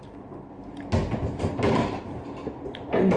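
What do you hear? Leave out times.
Someone eating by hand: four short, soft clicks and smacks of chewing and of fingers picking at food on a plate.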